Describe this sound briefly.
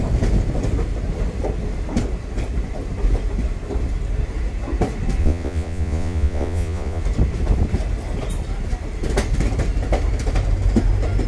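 Passenger train coach running along the track, heard from on board: a steady low rumble with wheels clicking and knocking over rail joints.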